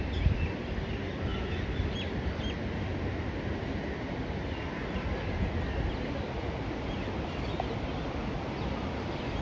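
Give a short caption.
Open-air ambience: a low rumble of wind on the microphone, with scattered faint bird chirps and calls.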